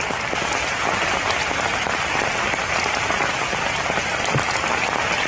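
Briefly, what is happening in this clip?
Steady rain falling on the broad leaves of a tree canopy: an even hiss with faint scattered drop ticks.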